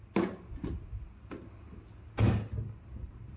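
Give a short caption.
Knocks and clatter of a Yong Ma electric rice cooker's inner pot being set into place and its lid being shut.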